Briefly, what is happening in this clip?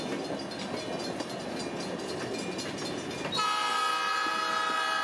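Diesel freight locomotive sounding its multi-chime air horn.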